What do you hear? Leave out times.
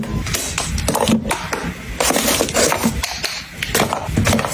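Dense clicks, taps and scrapes of plastic cosmetic compacts and bottles being handled and packed into fabric makeup bags.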